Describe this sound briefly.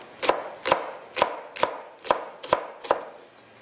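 Kitchen knife slicing a Korean leek (daepa) into rounds on a wooden cutting board.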